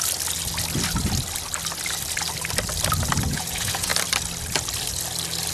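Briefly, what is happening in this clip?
Evinrude 25 two-stroke outboard running steadily at idle, with cooling water trickling and splashing throughout. It is running without a thermostat, so cooling water flows freely through the head. There are a few light knocks.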